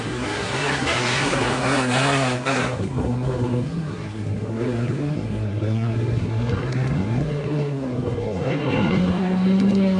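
Off-road 4x4 race vehicles' engines revving hard, the pitch rising and falling with the throttle. In the first few seconds a vehicle passes close with a rush of tyre and dirt noise, and the engine note climbs highest near the end.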